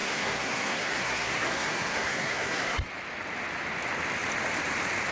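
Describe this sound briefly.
Water rushing over rocks in shallow river rapids, a steady even hiss.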